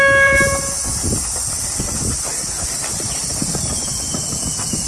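A loud held tone dies away within the first second, then several people run on a dirt field, their footsteps a soft irregular patter that fades as they move away.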